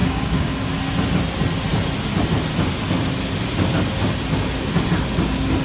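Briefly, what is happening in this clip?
Steady rumble and clatter of shop machinery running.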